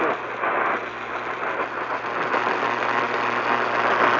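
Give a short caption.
Emergency Alert System tones from a Sangean CL-100 radio's speaker on AM. First come two short bursts of the SAME data header's two-tone warble.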